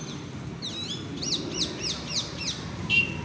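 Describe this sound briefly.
Birds chirping.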